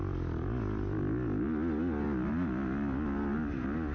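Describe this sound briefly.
Husqvarna 300 TPI two-stroke enduro motorcycle being ridden, heard from a mount on the bike, its engine revving up and down over and over.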